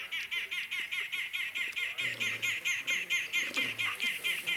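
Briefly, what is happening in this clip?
Spotted hyena giggling.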